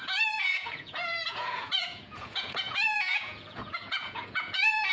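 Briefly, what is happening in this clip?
A flock of bantam chickens clucking steadily.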